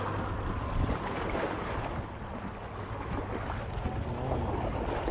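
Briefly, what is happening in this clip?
Wind buffeting the microphone over small waves washing against rocks.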